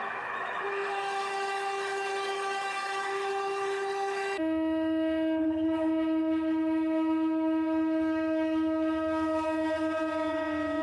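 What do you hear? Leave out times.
Locomotive horn sounding one long, unbroken, loud chord.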